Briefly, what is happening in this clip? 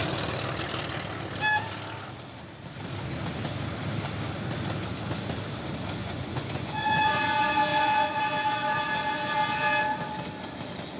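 Empty passenger coaches rolling past on the track, with a steady rumble and clatter of wheels.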